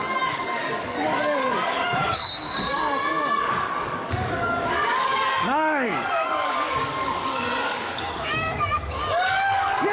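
Players and spectators calling out and shouting in an echoing gym during a volleyball rally, with the sharp thuds of the ball being struck.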